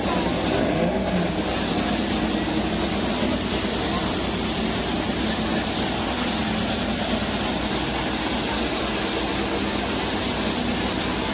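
Avro Vulcan bomber flying overhead, its four jet engines making a loud, steady rushing noise.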